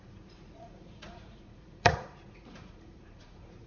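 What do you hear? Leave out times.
Steel-tip darts thudding into a Winmau Blade 4 bristle dartboard.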